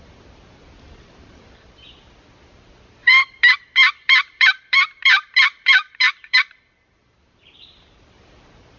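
Wooden turkey box call worked by hand, giving a loud run of about eleven evenly spaced yelps at roughly three a second that imitate a wild turkey.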